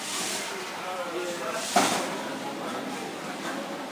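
Indistinct chatter of visitors' voices, with one sharp knock about halfway through.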